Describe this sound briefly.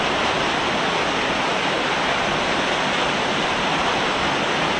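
Fast-flowing mountain stream cascading over rocks, a steady rushing of white water.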